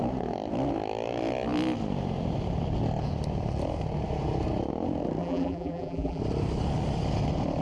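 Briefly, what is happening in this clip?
Motocross dirt bike engine heard from on the bike, its pitch repeatedly rising and falling as the rider opens and closes the throttle around the track.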